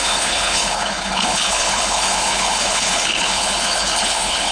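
Handheld electric milk frother running steadily, its whisk spinning in hot milk in a mug to froth it.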